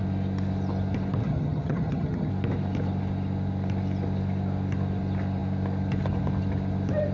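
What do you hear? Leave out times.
Basketball bouncing on an asphalt court in irregular sharp knocks.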